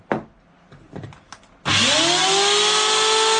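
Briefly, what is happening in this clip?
A few handling knocks and clicks.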